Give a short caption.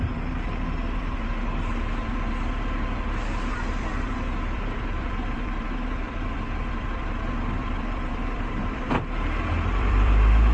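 Running noise heard on board a Hong Kong sixth-generation double-decker tram in motion: steady motor and steel-wheel-on-rail sound.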